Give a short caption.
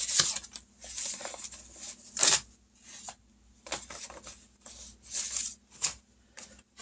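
Paper rustling and crinkling in short, irregular bursts with a few sharp clicks: savings envelopes and paper money being handled and sorted.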